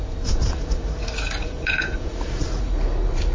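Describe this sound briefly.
Metal serving utensil scraping and clinking against a pan while scooping fried raisins, nuts and onions, a handful of separate scrapes and clinks.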